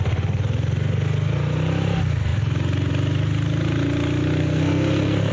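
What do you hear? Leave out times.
Honda motorcycle engine of a tricycle, heard from inside its sidecar, running loud and steady as it rides along.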